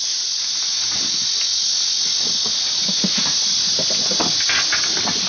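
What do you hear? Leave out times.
Cicadas droning in a steady high chorus, with scattered knocks and rattles of scrap metal and junk being handled and shifted.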